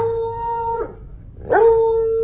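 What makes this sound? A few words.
dog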